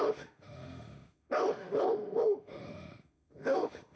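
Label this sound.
dog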